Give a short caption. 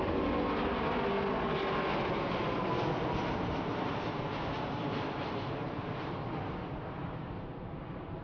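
Airbus A350 XWB's twin Rolls-Royce Trent XWB turbofans heard as the jet passes low overhead.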